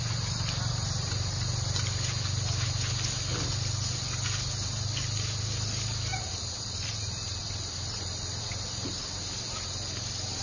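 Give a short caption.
Forest ambience: a steady high-pitched insect drone with scattered bird chirps.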